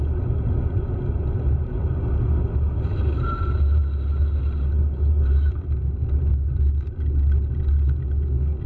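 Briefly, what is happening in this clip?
Riding noise from a handlebar-mounted camera.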